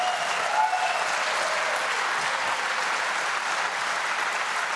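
Lecture-hall audience applauding steadily, with a few voices calling out near the start.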